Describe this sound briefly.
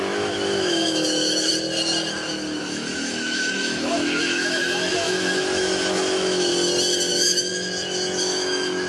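Holden VP Commodore's 355 stroker V8 held at high revs during a burnout, rear tyres squealing as they spin.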